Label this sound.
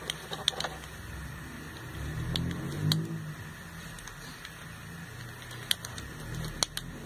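object handling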